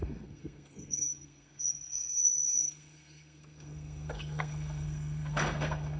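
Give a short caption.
Bus engine running steadily.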